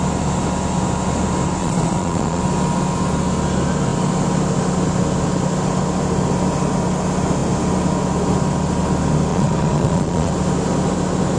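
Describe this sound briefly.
Single-engine light aircraft's piston engine and propeller running at a steady cruise setting, heard from inside the cockpit as a loud, even drone that holds one pitch.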